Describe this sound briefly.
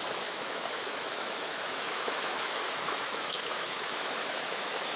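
Steady rush of fast river water, with water gushing from an outlet pipe in the stone embankment into the stream.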